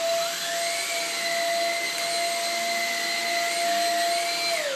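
Shark Rocket corded stick vacuum running on carpet: a steady motor whine over a rush of airflow, then switched off near the end, the whine falling in pitch as the motor winds down.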